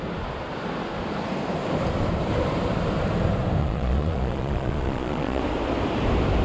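Ocean surf breaking and washing over the boulders below, a steady rushing noise, with wind buffeting the microphone.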